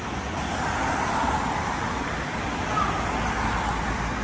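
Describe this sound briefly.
Road traffic going by.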